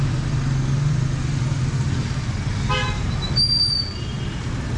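Busy street traffic: engines running in a steady low rumble, with a short vehicle-horn toot about two and a half seconds in and a brief high-pitched tone just after it.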